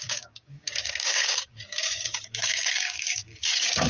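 Small buttons rattling and clinking against each other and the jar as it is shaken, tipping a handful out into a palm, in about five shaken bursts.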